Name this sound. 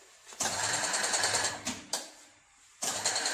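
auger filler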